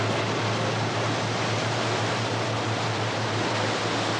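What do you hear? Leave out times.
A boat running at speed through the sea: a steady rush of water and wind with a low, even engine drone underneath.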